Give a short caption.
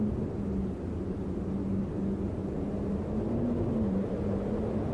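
Wind howling.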